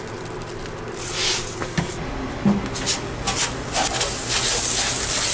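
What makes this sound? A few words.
knife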